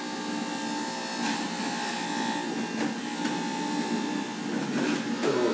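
Electric juicer motor running steadily with a hum made of several fixed tones while kale is pushed down the feed chute, with a few faint clicks and rattles from the produce being cut.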